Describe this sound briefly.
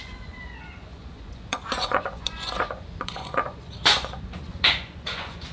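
Metal spoons clinking and tapping against a stainless steel bowl and small bowls as coloured agar jelly is spooned over the setting white layer, in a run of sharp clinks.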